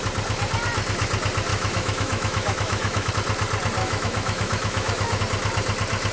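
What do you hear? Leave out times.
Tour boat's engine running steadily, heard from on board, with a fast, even pulse.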